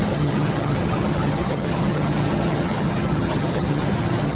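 A pair of handheld rattles shaken steadily in a fast, dense shushing rattle that stops abruptly at the end.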